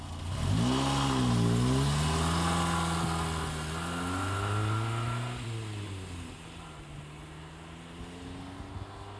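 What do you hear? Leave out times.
1983 Ford Escort MK3 1.1 driving past: a rising rush of car noise that peaks and fades.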